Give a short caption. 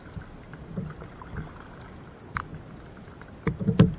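Kayak being paddled: the paddle blades dip and splash, with irregular knocks of the paddle against the hull.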